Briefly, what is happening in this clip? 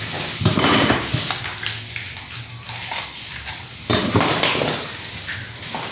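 Craft materials and a tool being handled on a table.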